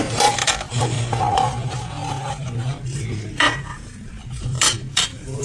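Lid of a metal tin watch box being prised off by hand: two sharp metallic clicks as it comes free, then scraping and rubbing of the tin, with a few lighter clicks later on.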